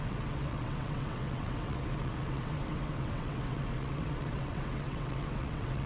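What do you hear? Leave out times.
Helicopter in flight heard from inside the cabin: a loud, steady drone of engine and rotors with a strong low hum under an even rushing noise.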